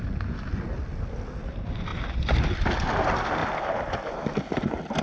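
Wind rushing over an action camera and downhill mountain-bike tyres rolling over a loose gravel trail. From about two and a half seconds in, a louder gravelly scraping with scattered clicks as the rider ahead crashes and slides through the gravel.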